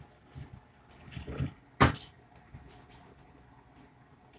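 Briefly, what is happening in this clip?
Irregular short rustles and clicks of small plastic toys being handled by hand.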